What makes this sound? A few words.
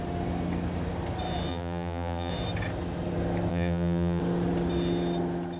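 pipe robot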